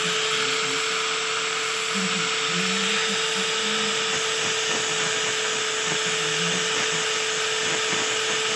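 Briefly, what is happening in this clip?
Electric angle grinder running steadily, its disc working against a stainless steel wire.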